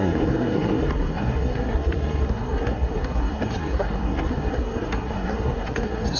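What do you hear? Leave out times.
Steady low engine and road noise heard inside the cab of a truck towing a loaded trailer.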